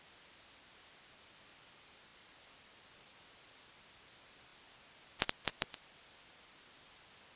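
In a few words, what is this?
function generator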